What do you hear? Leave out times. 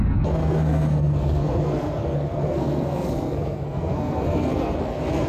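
Passenger train cars passing close by at speed: a steady rumble of steel wheels on the rails, with a regular clickety-clack as the wheels cross rail joints.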